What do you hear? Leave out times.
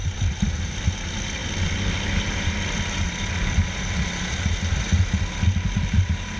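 Go-kart engine running hard at racing speed, heard onboard from the kart, with a continuous dense rumble and a faint thin whine over it.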